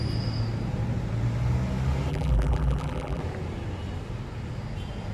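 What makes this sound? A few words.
car engine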